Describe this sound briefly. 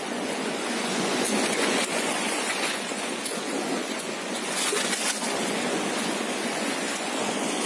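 Sea waves breaking and washing over a pebble beach.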